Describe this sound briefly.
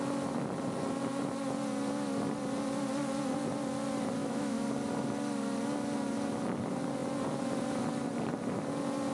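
AE86 Pro Max quadcopter drone's motors and propellers buzzing steadily in flight, heard up close from a camera slung beneath it, the pitch wavering slightly as the motors change speed.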